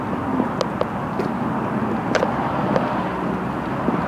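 Steady, faint outdoor hiss of distant traffic, with a few light, sharp clicks at irregular moments.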